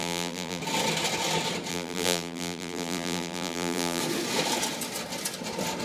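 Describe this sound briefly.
Motorized McCormick corn sheller running steadily on its belt drive, ears of corn being shelled in it and the loose kernels clattering out into a bucket.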